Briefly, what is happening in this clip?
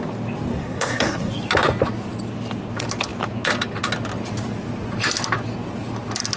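Socket wrench and sockets clinking on the steel bracket bolts of a trailer hitch: a scatter of irregular sharp metal clicks as the bolts are torqued toward 90 foot-pounds.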